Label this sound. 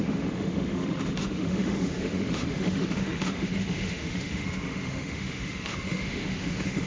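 steam train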